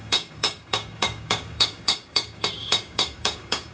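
Rapid metal-on-metal tapping, about three to four sharp ringing strikes a second, starting just under half a second in. A steel rod is knocking down a raised spot inside a jack's bearing seat to flatten it before a new bearing goes in.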